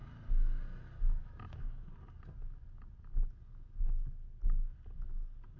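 Heavy footfalls on loose dirt as the camera wearer climbs a dirt mound, five thuds in two groups, over a low rumble of wind on the microphone and a side-by-side's engine running faintly.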